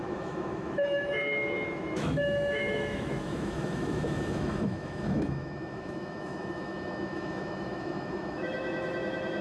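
Tokyo Metro 05 series chopper-controlled subway train heard from inside the car as it pulls into a station and stops. Over the running noise, several steady high whining tones sound about half a second in, a knock follows, and the noise swells as the train comes to a halt. Steady tones return near the end.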